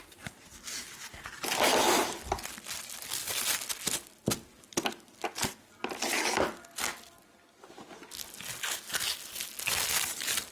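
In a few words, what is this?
plastic wrap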